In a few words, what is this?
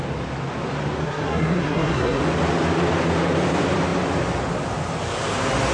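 kart engines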